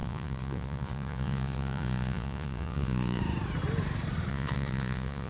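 Motorcycle engine running at low revs with a steady, fast low pulse while the bike creeps along slowly. Faint voices are in the background.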